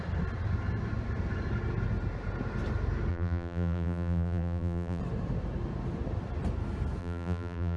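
MBTA commuter train of bilevel coaches rolling past close by: a steady rumble of wheels on rail, with a few faint clicks.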